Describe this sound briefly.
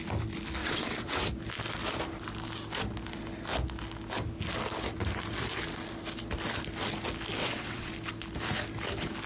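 Glossy slime mixed with foam beads being kneaded, squeezed and stretched by hand, giving dense runs of sticky crackles, clicks and small pops, with two short quieter lulls.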